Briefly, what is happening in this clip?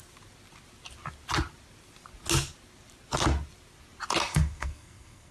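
Sharp, irregular pops and clicks from purple slime as fingers poke and press it, trapped air bursting out of the holes.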